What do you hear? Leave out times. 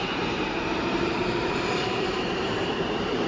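R160 subway train accelerating out of the station. Its traction motors whine in rising tones as it gets moving.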